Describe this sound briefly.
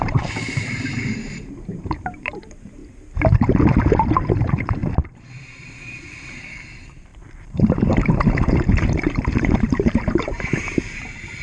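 Scuba diver breathing through a regulator underwater.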